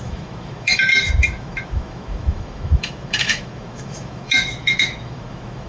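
Metal kitchen tongs clinking against a wire rack and metal tray while potato wedges are set in place, in a few short clusters of sharp clinks.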